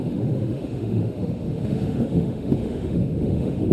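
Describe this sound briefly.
Plastic sled sliding fast over packed snow: a steady rushing scrape of the hull on the snow, mixed with wind buffeting the microphone.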